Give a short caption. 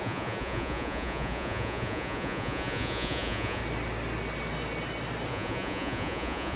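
Tokyo Metro Ginza Line 1000-series train pulling out of the station and running past alongside the platform. The rumble builds.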